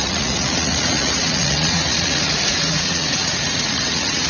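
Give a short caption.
A 30-inch, 48-feeder single jersey circular knitting machine with a striper running: a steady mechanical hum.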